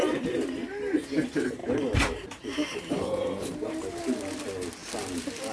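Indistinct, unworded voices of people in a small room, with a single sharp click about two seconds in.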